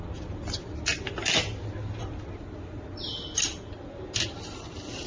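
Sharp plastic clicks and taps of a knife's plastic blade guard being handled and set down on a countertop, about five in all, the loudest about one and a half seconds in, with a short high squeak a little after three seconds.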